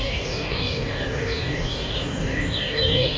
Seigy, France - Spring atmosphere
Seigy, clearing wood oriented, late day with many nice birds
by F Fayard - PostProdChahut
Sound Device 633, MS Neuman KM 140-KM120